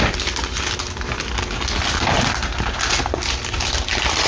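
Wrapping paper crinkling and tearing as a present is unwrapped, in a string of short rustles with a louder burst near the end.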